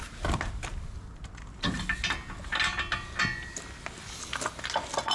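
Wrench clinking against the propeller nut and bronze propeller as it is worked on the shaft: irregular sharp metallic clicks and knocks, some with a brief ringing tone.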